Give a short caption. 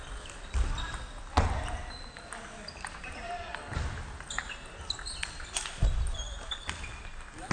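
Table tennis balls clicking off bats and tables in a large hall, with scattered dull thuds on the wooden floor and background chatter.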